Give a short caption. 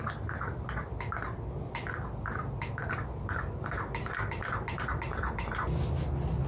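Hand vacuum pump worked in quick strokes, sucking old brake fluid out of a motorcycle's front brake master cylinder reservoir through clear tubing.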